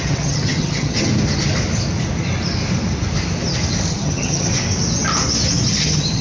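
Low background noise with faint high-pitched chirping that grows a little stronger in the second half.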